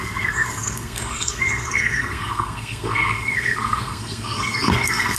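Repeated short chirping animal calls, each a quick falling note, coming every second or so, with one sharp click about five seconds in.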